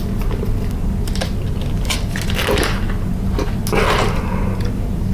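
Thin clear plastic packaging of a milk sherbet bar being pulled off and handled: scattered light clicks and crackles, with a denser crackle about three and a half seconds in.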